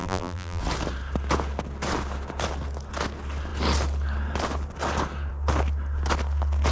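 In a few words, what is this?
RC car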